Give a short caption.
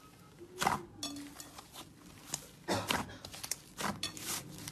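Thick, putty-like slime being kneaded and squeezed by hand, giving soft squishes and irregular sharp pops and crackles as trapped air is pressed out, a few of them louder.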